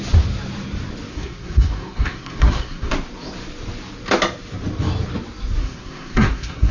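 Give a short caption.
Irregular knocks and clatters of kitchen handling.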